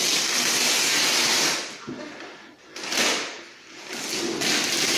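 Wrapping paper being torn and crinkled off a long gift: a long rip, a short sharp tear about three seconds in, then more tearing and rustling.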